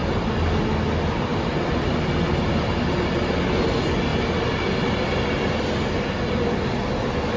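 Class 390 Pendolino electric train pulling away from the platform: a steady loud rumble of wheels and running gear with a faint traction-motor whine that rises in pitch near the end as it gathers speed.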